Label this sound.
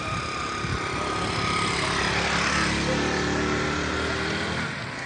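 motorcycle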